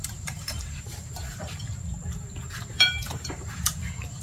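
Small taps and rustles of handling food and tableware, with one sharp clink about three seconds in that rings briefly, like glass or metal being struck, and a smaller knock just under a second later. A faint steady high tone runs underneath.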